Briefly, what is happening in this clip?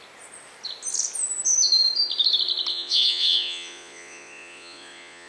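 Raccoons squabbling.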